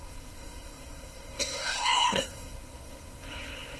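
A cat meowing once: a single rising call of under a second, about halfway through, that cuts off abruptly.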